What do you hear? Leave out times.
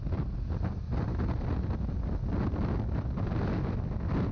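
Wind buffeting the microphone of a camera on a moving motorcycle: a loud, steady, low rumble of rushing air with irregular gusts.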